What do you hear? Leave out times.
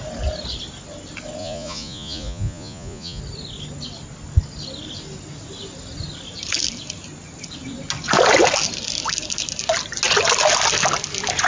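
A hooked catfish thrashing and splashing at the surface of a pond.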